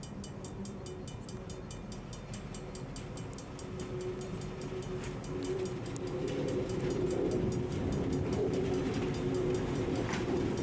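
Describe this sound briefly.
Canadian National diesel locomotives, a four-axle road switcher and a GMD-1, approach and pass slowly with their engines running, getting louder as they near. Wheels click over the rail joints.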